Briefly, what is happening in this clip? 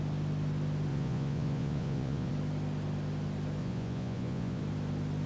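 Steady hiss with a low electrical hum and nothing else, the noise floor of an old silent film copied to videotape.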